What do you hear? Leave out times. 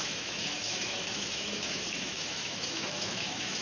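A steady rain-like hiss with scattered faint ticks, as a marker writes on a whiteboard.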